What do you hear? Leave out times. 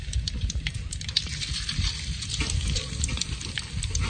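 Tofu frying in hot oil: a steady sizzle dotted with many small crackles and pops, over a low rumble.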